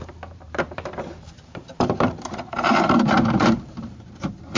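Pebble beach shelf of an indoor water-wall feature being fitted back into its tray by hand: scattered light knocks, a harder knock about two seconds in, a scraping rub through the middle, and a sharp click near the end.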